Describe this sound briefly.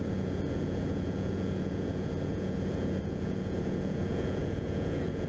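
Skyranger Classic microlight's engine and propeller droning steadily in cruise flight, heard from inside the cockpit, with an even rush of air underneath.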